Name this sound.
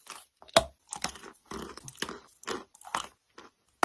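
chalk eating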